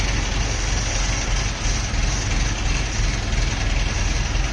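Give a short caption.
Diesel engine of an ACE mobile crane running steadily under load as the crane lifts a heavy machine tool.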